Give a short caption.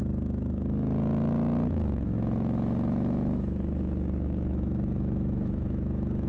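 Triumph Scrambler 1200 XC's parallel-twin engine running at low speed.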